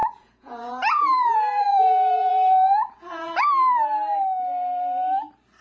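Small long-haired terrier howling along to singing: long drawn-out howls of about two seconds each, every one starting with a sharp upward yelp and then holding on one note, three in a row with short breaths between and a fourth beginning at the end.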